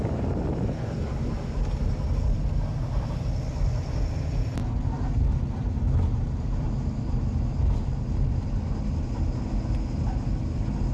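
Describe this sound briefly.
A truck on the move heard from inside its cab.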